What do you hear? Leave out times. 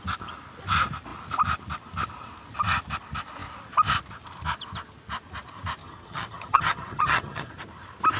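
Peeping and rustling at a Muscovy duck's nest of hatching eggs and newborn ducklings: many short clicks and high pips.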